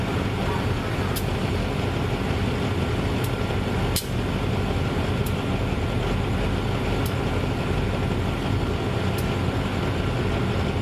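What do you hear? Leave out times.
A GE-A class diesel-electric locomotive of the State Railway of Thailand idling at a standstill, its engine giving a loud, steady hum with an even drone.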